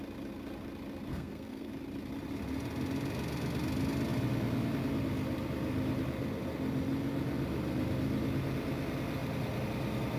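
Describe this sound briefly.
Mercedes-Benz Citaro Facelift city bus's diesel engine running at a steady idle.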